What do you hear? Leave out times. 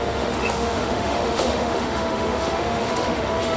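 Erkunt Kıymet M 95 Lüks tractor's diesel engine running steadily while pulling a spring-tine cultivator through the soil.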